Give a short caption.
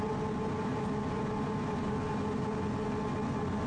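Pikes Peak cog railway's diesel railcar running steadily as it climbs, heard from inside the car: a constant low rumble with a steady hum over it.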